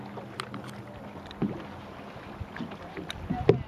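Lake water slapping against a small boat, with scattered knocks against the hull. A low hum fades out in the first second and a half.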